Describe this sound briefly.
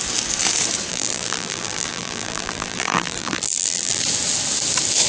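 Meat roasting over hot wood embers: fat sizzling and the fire crackling.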